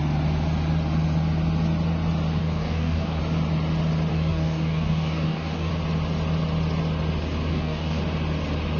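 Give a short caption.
Komatsu D68ESS crawler bulldozer's diesel engine running steadily while the machine pushes soil with its blade.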